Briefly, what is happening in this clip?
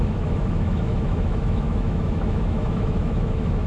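Steady drone of a semi truck's engine and road noise heard inside the cab while cruising at constant speed, with a faint steady whine above the rumble.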